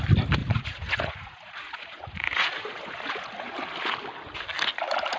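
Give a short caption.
Shallow seawater sloshing and splashing around rocks and wading feet.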